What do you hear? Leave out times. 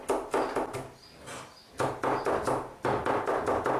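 Kitchen knife finely chopping tomatoes on a cutting board.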